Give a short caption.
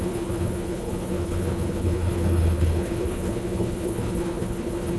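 A steady mechanical hum with a few faint ticks.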